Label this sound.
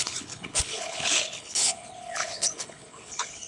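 footsteps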